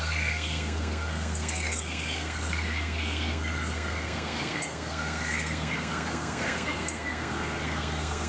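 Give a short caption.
Many small birds chirping and calling over one another.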